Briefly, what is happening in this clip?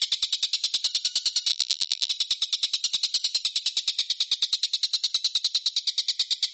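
Tengkek (kingfisher) call on a masteran tutor recording: a rapid, unbroken stream of harsh, high chattering notes, fast and tightly packed.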